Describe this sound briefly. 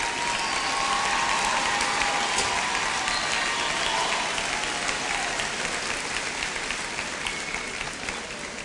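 An audience applauding at length, with many voices shouting and whooping through the clapping.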